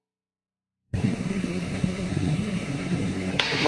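Extra 300L aerobatic plane's six-cylinder Lycoming engine and propeller running steadily in flight, a low even drone that cuts in abruptly about a second in. A hiss comes in near the end.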